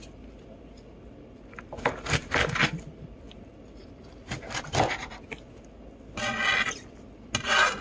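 Chef's knife chopping through a bundle of soaked bracken stems on a cutting board, in two short bursts of strokes starting about two seconds in. Near the end come two longer scraping, rubbing sounds as the cut stems are moved across the board.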